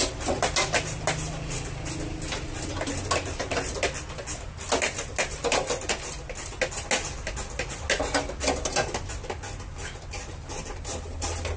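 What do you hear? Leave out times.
Irregular small metallic clicks, taps and clinks as hand tools grip and work the crumpled sheet metal of a car's front inner wing.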